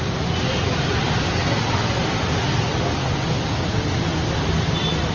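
Steady road traffic on a rain-soaked road: motorbikes and cars passing, with an even hiss of tyres on wet asphalt.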